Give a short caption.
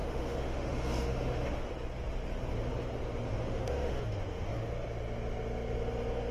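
Motorcycle engine running at a steady road speed.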